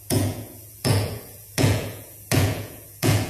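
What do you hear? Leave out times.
Hammer blows driving a six-inch ring shank pole barn spike into a pre-drilled hole in a solid timber block.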